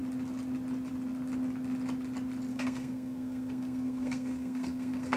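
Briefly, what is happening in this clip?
A dog gnawing a rawhide bone.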